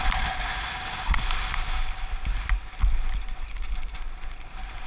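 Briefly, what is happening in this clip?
Mountain bike being ridden fast over a dirt forest trail, heard from a camera on the bike or rider: wind and trail rumble on the microphone, with frequent sharp knocks and rattles as the bike hits bumps.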